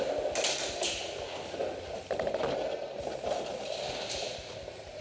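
Footsteps and gear rattling as an airsoft player moves across a concrete floor, with a few sharp clicks and scrapes.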